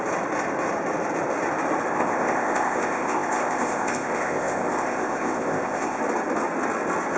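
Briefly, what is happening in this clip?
A 1966 South Australian Railways diesel locomotive running steadily as it rolls slowly past at close range, its engine mixed with the rumble of wheels on the rails.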